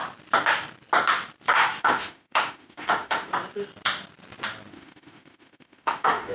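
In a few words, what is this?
ping-pong ball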